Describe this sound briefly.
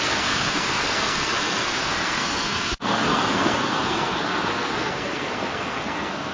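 Water pouring down a small waterfall on a forest stream, a steady rushing.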